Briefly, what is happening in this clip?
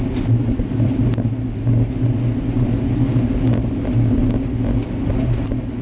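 Wind rushing over a bike-mounted action camera's microphone, mixed with road and tyre rumble, while riding in a group of road cyclists.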